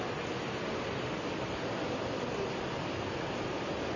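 Heavy storm rain falling, a steady, even hiss of downpour.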